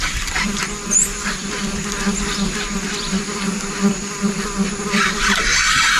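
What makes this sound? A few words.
insect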